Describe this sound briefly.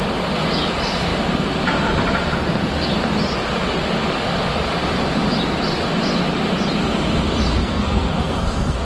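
Street traffic noise with vehicles running.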